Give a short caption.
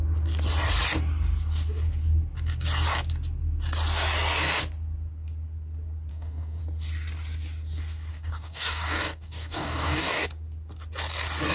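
A sharpened kitchen knife slicing through a sheet of paper in about eight separate cuts. Each cut is a short, hissing rasp that swells and stops sharply, the sign of a paper-slicing sharpness test.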